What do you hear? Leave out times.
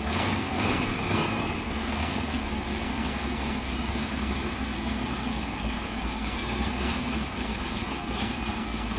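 383 small-block Chevrolet V8 (a stroked 350) with a solid roller cam, being run for the first time, idling steadily.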